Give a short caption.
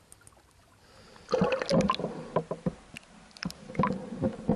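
A hooked tench splashing and thrashing at the surface of shallow water in irregular bursts, in two spells.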